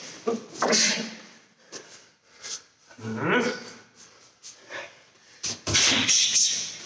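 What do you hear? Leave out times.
Sharp, forceful breaths and short grunts, about six or seven, each timed with a punch as a karate fighter shadow-boxes a combination in the air.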